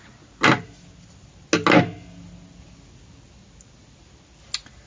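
A few short knocks and clicks from handling things on the work surface: one about a second in, two close together about two seconds in (the second the loudest, with a brief ring), and a light click near the end.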